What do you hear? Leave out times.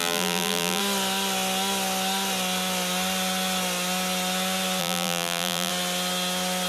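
Stihl MS 291 two-stroke chainsaw with a ripping chain, held at full throttle and cutting lengthwise through a log in an edging mill, its engine note steady under load.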